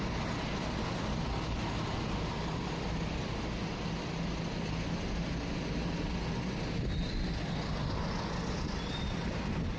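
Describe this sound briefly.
Traffic on an elevated busway.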